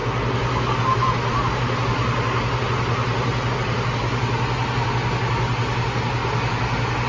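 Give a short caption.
Steady flight-deck noise of a jet in cruise at high altitude: an even rush of airflow and air-conditioning hiss over a constant low hum.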